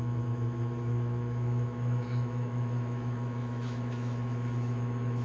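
Sharp Carousel SMC0710BW 700-watt countertop microwave oven running mid-cycle with a steady low hum.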